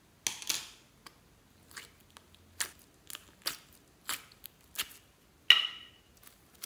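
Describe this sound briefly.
A thin plastic slime container being handled and sticky slime peeled out of it by hand.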